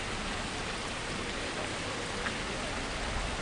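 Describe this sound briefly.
A steady, even hiss of falling, splashing water.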